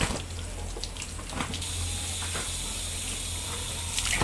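Water spraying from a garden hose and splashing onto a motorcycle, with a few short sharp sounds near the end.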